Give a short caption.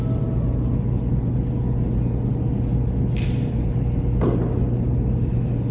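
Steady low hum of room tone.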